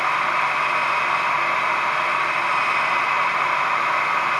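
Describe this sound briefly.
Heat gun running steadily on its cool setting: an even blowing whir aimed at the VW Type 3 engine's cooling-flap thermostat, cooling it so that it contracts and the flaps close.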